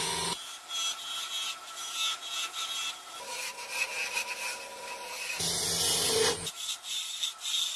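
A hand-held turning chisel cutting a spinning wooden spindle on a wood lathe, a continuous scraping hiss of shavings coming off the wood. The sound changes abruptly about half a second in, and there is a fuller, heavier stretch about five and a half seconds in.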